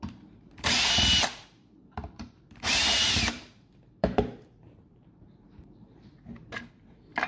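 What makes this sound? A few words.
cordless drill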